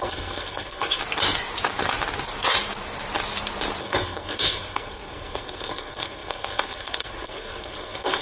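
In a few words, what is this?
frying food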